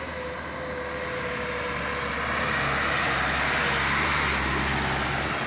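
Sugarcane-laden truck's engine pulling at full throttle as the truck comes round the bend and passes close by. It grows louder to a peak about two and a half to three and a half seconds in, then eases off.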